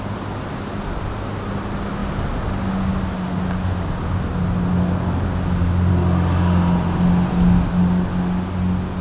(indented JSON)
{
  "title": "quattropani - wind",
  "date": "2009-10-23 14:05:00",
  "description": "wind in trees near little village quattropani, lipari island.",
  "latitude": "38.51",
  "longitude": "14.92",
  "altitude": "348",
  "timezone": "Europe/Berlin"
}